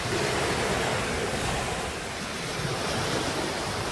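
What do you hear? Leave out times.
Small sea waves breaking and washing up the shore.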